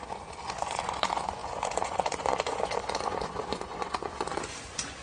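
Water poured in a steady stream into a mug to make a hot drink, splashing onto the powder. The pour stops about four and a half seconds in, followed by a single light click.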